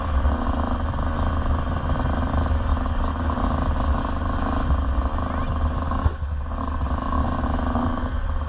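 Motocross bike engine running at low revs as the bike rolls slowly, a steady low rumble that eases off briefly about six seconds in.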